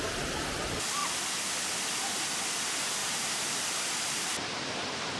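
Rushing water of the Kravice waterfalls, a tufa cascade on the Trebižat River: a steady, even rush of falling water whose tone shifts abruptly about a second in and again about four and a half seconds in.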